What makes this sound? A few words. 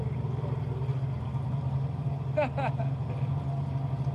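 outboard motor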